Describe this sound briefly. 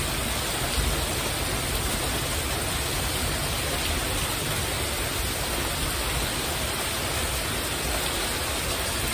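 Heavy rain falling steadily on a metal porch roof, an even hiss.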